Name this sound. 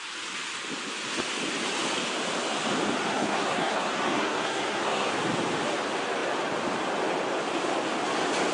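ocean waves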